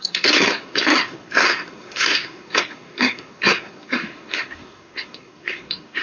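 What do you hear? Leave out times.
Close-up crunching and chewing of kettle-cooked barbecue potato chips.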